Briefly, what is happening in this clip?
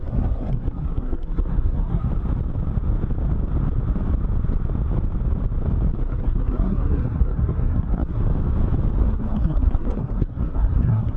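Car driving at speed on a circuit, heard through a camera mounted on the side of its body by the front wheel: a steady, loud rumble of wind on the microphone and tyre and road noise, with the car's running underneath.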